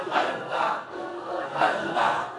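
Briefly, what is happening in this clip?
A large congregation of men chanting zikr together, many voices in loud, rhythmic repeated calls with a steady pulse.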